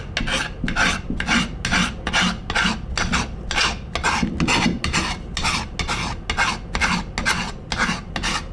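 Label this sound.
hand file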